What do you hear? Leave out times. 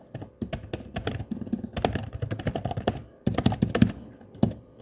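Typing on a keyboard: quick runs of key clicks broken by short pauses.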